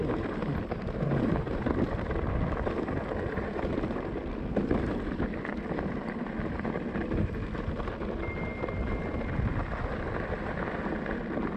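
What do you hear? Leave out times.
Electric mountain bike tyres rolling over a rough, stony track, a steady crackling rattle with wind rumbling on the microphone.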